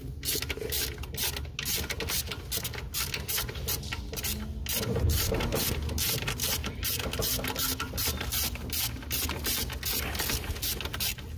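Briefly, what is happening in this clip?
Hand ratchet clicking in quick runs as T30 Torx bolts are run down on a fuel rail.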